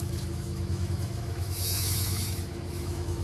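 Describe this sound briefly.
Small engine of a mini dirt bike idling steadily with a low, even hum. A few light rustles of leafy branches being handled come through over it.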